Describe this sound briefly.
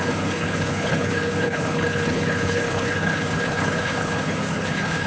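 New Holland T7050's six-cylinder turbo diesel running steadily under ploughing load, heard from inside the cab, with a thin steady whine above the deep engine note.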